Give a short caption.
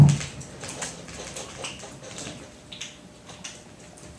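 Kittens playing on carpet: scattered small scratches, taps and scuffles from their paws.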